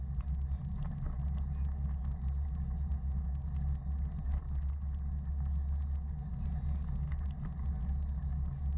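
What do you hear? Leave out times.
Taga cargo bike rolling along a paved path: a steady, loud low rumble from the tyres and the bike's frame.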